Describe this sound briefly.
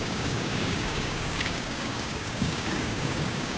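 Wind buffeting the microphone outdoors: a steady rushing noise with a gusty low rumble that rises and falls.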